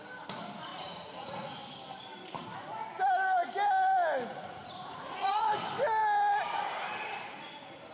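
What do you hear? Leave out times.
Volleyball rally in a large, echoing gym: the ball is struck now and then, sneakers squeak on the wooden court, and players talk.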